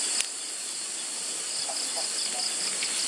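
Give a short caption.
Crickets and other night insects trilling in a pulsing chorus, over a steady rushing background noise.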